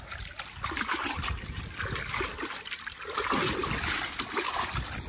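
Water splashing and sloshing against a small drum raft as a cast net is hauled in by its rope, in uneven little splashes.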